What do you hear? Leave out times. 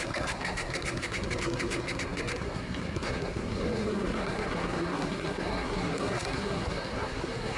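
A block of ice is scraped back and forth over the blade of a wooden hand ice-shaver in a fast, even scraping rhythm, over street traffic.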